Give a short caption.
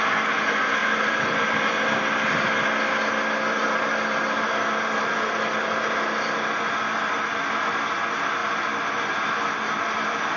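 Converted manual milling machine under CNC control, its spindle running while an end mill cuts metal and throws chips: a steady, even machining sound with a constant low hum.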